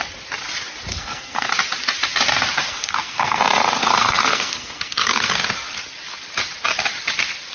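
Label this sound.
plastic sheet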